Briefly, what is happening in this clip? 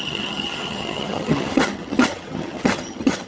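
London Overground electric multiple unit running alongside the platform. A rumble builds as it approaches.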